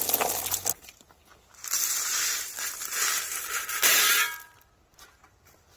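A steel shovel scraping and clanging as it scoops crushed-stone ballast from a metal trailer bed, then the stones pouring off the shovel onto the track bed in a rush lasting a couple of seconds and stopping near the end.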